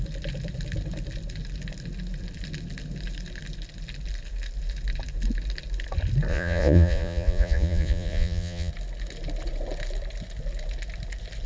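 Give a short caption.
Underwater ambience heard through a camera's waterproof housing.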